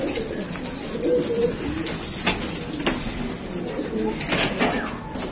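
Domestic pigeons cooing in a loft: low, wavering coos, with a few short sharp clicks among them.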